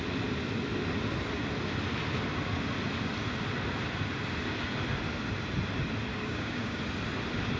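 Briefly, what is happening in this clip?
Coal hopper wagons of a narrow-gauge freight train rolling past with a steady rumble of wheels on rail and some clickety-clack over rail joints.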